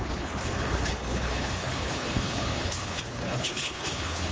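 Road traffic on a city street: a steady rumble of motor vehicles, with a few brief high-pitched tones near the end.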